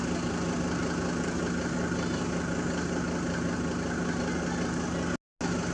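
Steady hum of an idling engine, even in level throughout, broken by a moment of dead silence about five and a half seconds in.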